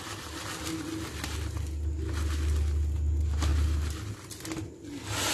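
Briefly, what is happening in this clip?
Light rustling and faint knocks of bread crumbs being added to a plastic food-processor bowl of raw chicken.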